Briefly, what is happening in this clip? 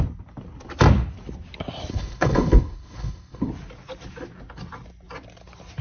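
Plastic B-pillar trim panel of a 2022 Honda Civic being pulled and worked loose by hand: a series of sharp knocks and thunks of hard plastic.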